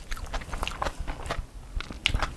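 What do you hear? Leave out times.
A person eating close to the microphone, chewing and biting through mouthfuls of chicken biryani, mutton and naan, with a dense, continuous run of mouth clicks and smacks.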